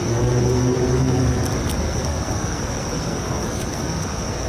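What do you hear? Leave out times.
Crickets chirping in a steady chorus, a continuous high-pitched trill.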